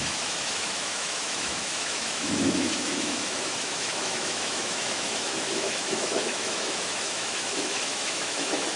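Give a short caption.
Steady spring rain falling.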